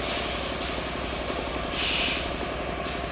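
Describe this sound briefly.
Model horizontal steam engine running steadily, its flyball governor spinning.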